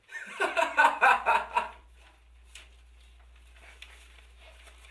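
A man laughing in short, quick bursts for about two seconds, then softer chuckling over a steady low hum that cuts off suddenly at the end.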